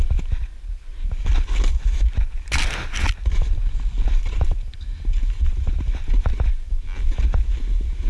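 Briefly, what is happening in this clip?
Fast descent through deep powder snow: a dense, uneven run of thuds and crunches as it ploughs through.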